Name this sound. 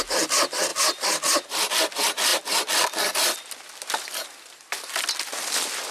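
hand saw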